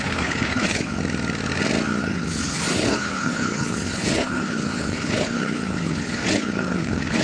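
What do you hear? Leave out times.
Triumph Bonneville T100's water-cooled parallel-twin running through Scrambler 900 silencers, a steady, mild exhaust note no louder than the stock pipes. Scattered sharp knocks and clatter from mechanics at work cut in several times.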